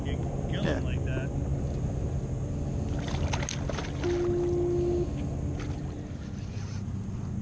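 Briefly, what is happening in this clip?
Steady low rumble of wind and water around a kayak on open water.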